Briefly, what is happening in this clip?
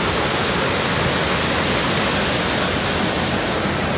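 Steady rush of river water pouring over a weir.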